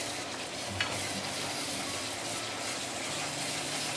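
Chilli sambal paste frying in oil in a non-stick pan, a steady sizzle, as a wooden spatula keeps stirring it. One light knock about a second in.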